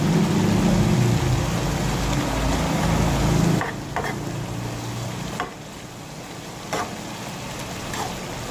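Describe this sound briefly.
Stir-frying in a wok: green beans and chicken sizzling while a metal spatula scrapes and turns them.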